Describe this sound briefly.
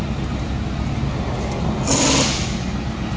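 Steady low rumble of an idling vehicle engine.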